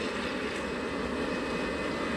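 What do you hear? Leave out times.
Boeing 747SP's four jet engines at taxi power as the airliner taxis past.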